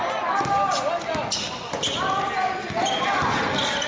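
A basketball being dribbled and bounced on a hard indoor court, the thuds sounding in a large gym, while players shout over the play.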